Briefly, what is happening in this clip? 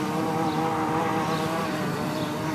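Electric RC model speedboat (3S-powered, ESC-controlled) running out on the water.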